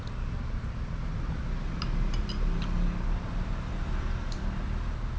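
Steady low background rumble, with a few light clicks about halfway through.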